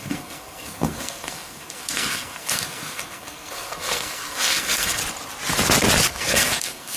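A fabric folding keep net being opened and handled, rustling and scraping in irregular bursts, loudest about six seconds in.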